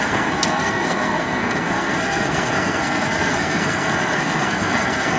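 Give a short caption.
Steady rush of falling water, unchanging throughout, with a dozen or so short sharp clicks scattered over it.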